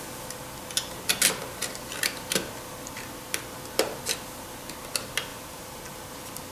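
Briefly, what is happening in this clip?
Plastic pry tool clicking and tapping against a smartphone's metal shields and frame while working a flex-cable connector loose from the mainboard: a scatter of small, sharp, faint clicks at an irregular pace, over a faint steady hum.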